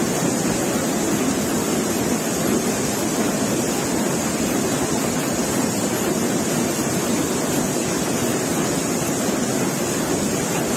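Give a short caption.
Looms running together in a weaving shed, the circular loom close by among them: a loud, dense, steady mechanical din with a strong high hiss and no breaks.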